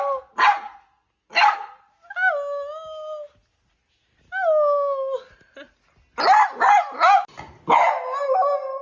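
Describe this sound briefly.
Young lemon beagle barking: short sharp barks, often in quick pairs or runs, with four drawn-out calls between them that fall in pitch.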